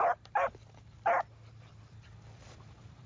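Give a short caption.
Beagles barking in short, sharp barks, about nineteen of them in clusters of one to five with pauses between. These are rabbit hounds giving tongue as they work a scent through the field.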